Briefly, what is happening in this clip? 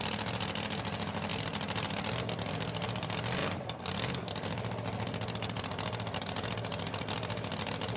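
Boosted V8 engine of a Mustang-bodied outlaw drag car idling loudly and steadily.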